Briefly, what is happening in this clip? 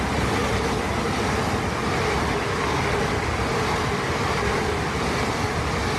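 An LNER Azuma (Hitachi 800-series) train passing through the station on the rails.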